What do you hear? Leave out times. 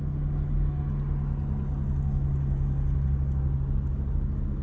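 Steady low vehicle rumble heard from inside a car.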